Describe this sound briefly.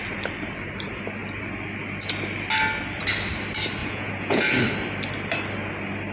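Chopsticks clinking and tapping against a ceramic bowl and the metal hot-pot dish while eating, in light scattered clicks.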